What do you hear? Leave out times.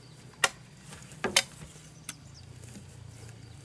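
Machete chopping bamboo poles.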